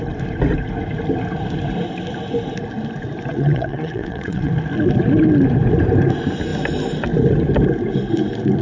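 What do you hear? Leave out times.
Underwater sound of a scuba diver breathing through a regulator.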